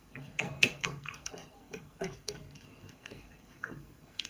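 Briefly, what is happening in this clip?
Wire whisk beating an egg and kefir mixture in a ceramic bowl: fast wet clicking and slapping strokes.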